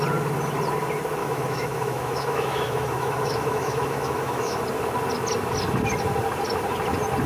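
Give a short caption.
Steady low hum of a diesel locomotive engine running.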